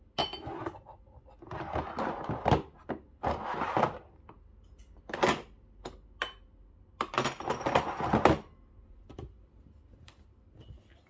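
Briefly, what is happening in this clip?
Clinks and knocks of metal parts being handled on a Breville Barista Pro espresso machine.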